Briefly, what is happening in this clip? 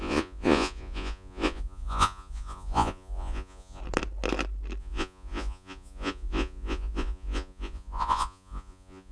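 Close-miked biting and chewing of a hard white chalky lump: a dense run of sharp crunches and crumbly chewing.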